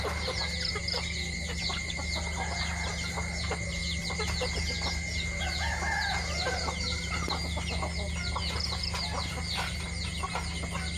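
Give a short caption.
A small flock of free-range chickens clucking and calling while they peck at scattered rice on concrete, with many quick sharp ticks and a few louder short calls. A steady high tone runs underneath.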